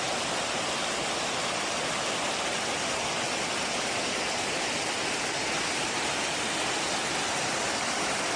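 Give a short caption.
Rushing water of a rocky mountain stream cascading over stones and granite slabs, a steady dense white-water noise.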